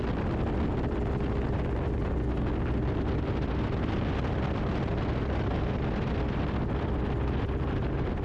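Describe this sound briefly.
Robinson R22 helicopter heard from inside the cockpit: steady engine and main-rotor noise under heavy wind rush, during a practice autorotation that simulates an engine failure.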